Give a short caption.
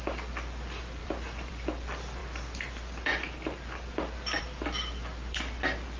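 Close-up eating sounds: a person chewing chewy rice cakes (tteokbokki) with cheese, heard as scattered soft wet clicks and smacks, with wooden chopsticks touching the plate and a glass bowl.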